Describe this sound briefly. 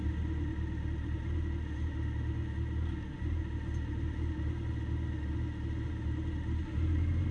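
Motorcycle engines idling together, a steady low rumble.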